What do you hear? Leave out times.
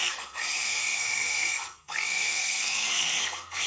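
Electric handheld rug-tufting gun running in repeated short bursts as the trigger is pressed and released, a motor whine that climbs in pitch as it spins up each time.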